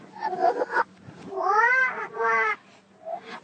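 Children's voices played backwards: garbled sounds, then two drawn-out, meow-like wailing calls about two seconds in, the first rising and then falling in pitch.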